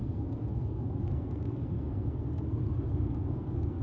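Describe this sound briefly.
Road noise inside a moving car's cabin at highway speed.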